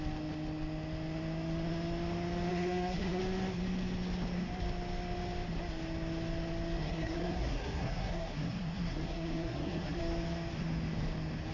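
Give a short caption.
Triumph Street Triple 675R's three-cylinder engine running under way with road and wind noise.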